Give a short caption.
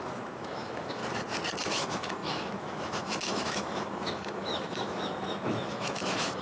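Kitchen knife slicing a small mojarra into thin strips on a wooden cutting board.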